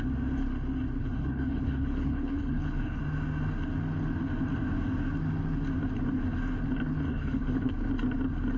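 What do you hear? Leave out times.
Autograss race car's engine running hard, heard from inside the stripped-out cockpit, its pitch shifting a little as the car is driven round the dirt track, with scattered sharp clicks and knocks.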